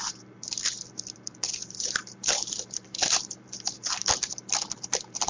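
Foil wrapper of a trading-card pack crinkling and tearing as it is opened by hand, in a quick, irregular series of crackly rustles.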